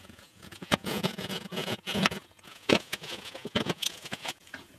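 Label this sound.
hand saw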